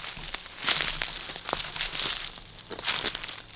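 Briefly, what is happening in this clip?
Footsteps crunching through dry leaf litter and brushing through twigs and undergrowth, in an irregular walking rhythm.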